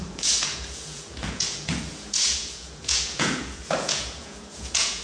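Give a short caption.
Sword-and-dagger sparring: steel practice blades striking each other in a quick irregular string of sharp clacks, mixed with thuds of feet stepping and stamping on a hard floor.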